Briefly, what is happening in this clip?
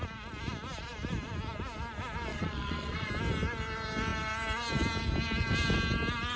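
Enforcer Stingray RC hydroplane running flat out across the water, its motor a high whine that wavers in pitch.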